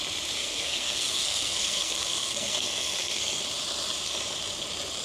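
Chicken, mushrooms, peppers and onions in curry sauce sizzling steadily on a hot griddle plate.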